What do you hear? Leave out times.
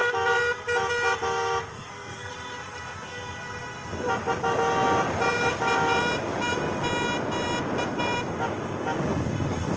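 Several car horns honking on and off in long held blasts at different pitches, overlapping one another, over road noise.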